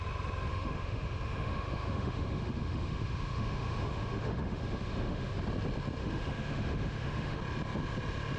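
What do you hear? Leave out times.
A vehicle's engine running steadily while under way, with wind rumbling on the microphone.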